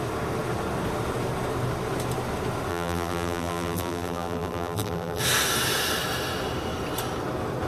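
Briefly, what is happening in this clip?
Train running on the rails, a steady rumble with a few sharp clicks.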